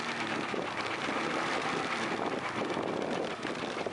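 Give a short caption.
Yamaha Enticer 125 single-cylinder motorcycle engine running under way, with wind and road noise.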